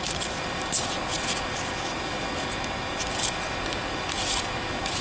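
Topps baseball trading cards being slid one by one off a handheld stack, card stock rubbing on card stock. It comes as a handful of brief, soft rustles about a second apart.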